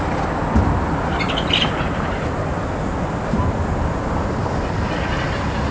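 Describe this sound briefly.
Distant fireworks: a few dull low booms over a steady low outdoor rumble.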